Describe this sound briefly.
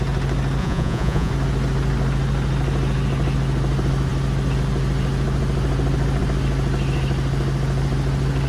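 Helicopter engine and rotor noise heard inside the cabin in flight: a loud, steady drone with a strong low hum.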